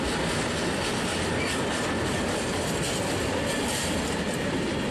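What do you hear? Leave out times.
Diesel-hauled freight train of tank wagons passing close by, wheels clattering over the rail joints.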